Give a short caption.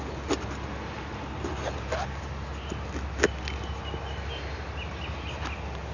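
A pocket knife cutting into a crisp, firm yellow bell pepper: a string of sharp cracks and snaps as the flesh breaks.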